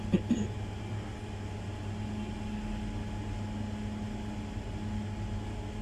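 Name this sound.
electrical hum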